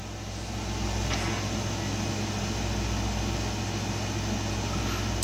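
Steady low machine hum with an even rushing noise, growing slightly louder about a second in, and two faint ticks near the end.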